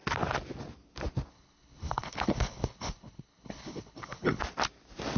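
Irregular clicks, taps and light rustling of a smartphone being handled close to its microphone, with short quiet gaps between them.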